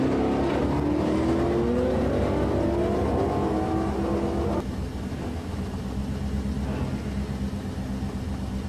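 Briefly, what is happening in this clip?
Turbocharged 4.8 L LS V8 idling steadily, heard from inside the car's cabin, while other drag cars rev nearby.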